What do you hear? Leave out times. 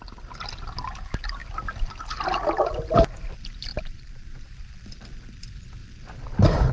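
Underwater sound picked up by a diver's camera.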